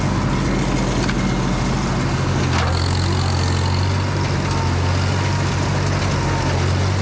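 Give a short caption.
Farmall M-TA tractor's four-cylinder engine running steadily, turning the PTO shaft of a chopper box as it unloads chopped corn stalks.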